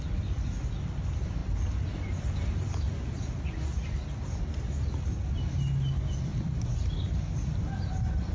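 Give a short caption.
Rural outdoor ambience.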